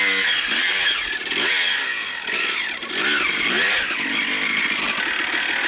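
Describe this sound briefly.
Suzuki RM250 single-cylinder two-stroke dirt bike engine revving hard under load, its pitch rising and falling again and again as the throttle is worked.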